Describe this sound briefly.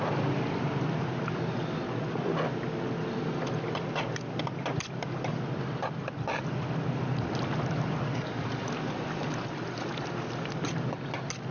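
Metal spatula spreading and scraping wet fish paste across a plastic cutting board and rolling it around a slice of ham.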